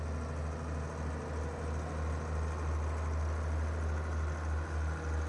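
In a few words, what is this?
road roller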